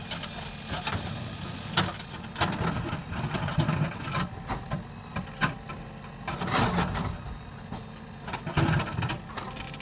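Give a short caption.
JCB 3DX backhoe loader's diesel engine running under load as the backhoe bucket digs into stony ground, with repeated knocks and scrapes of rock against the bucket.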